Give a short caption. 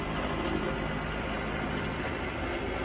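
Mahindra 4540 diesel tractor engine running steadily.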